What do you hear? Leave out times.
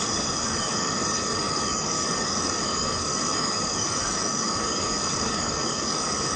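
Rainforest cicadas droning in a dense, unbroken chorus: several steady, high, ringing tones layered over a hiss.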